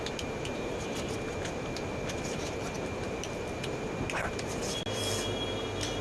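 Eating by hand: chewing, and fingers mixing rice and pork on a steel plate, heard as soft clicks and rubbing over a steady hiss, with one sharper sound about four seconds in.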